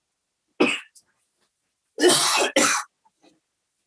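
A person coughing: one short cough about a second in, then two louder coughs back to back a little after two seconds.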